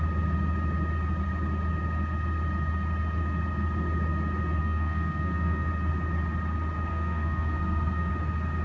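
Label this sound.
garbage truck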